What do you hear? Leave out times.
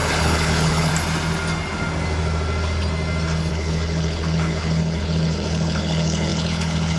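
Large John Deere farm tractor's diesel engine running steadily under load as it pulls a field cultivator past.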